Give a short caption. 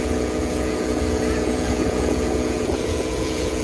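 Outboard motor on a small motorboat running under way, a steady engine note over rushing wind and water noise.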